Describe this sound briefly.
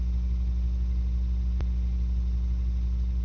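Steady low hum that never changes, with no other sound. This is the transfer noise of a silent Super 8 home movie.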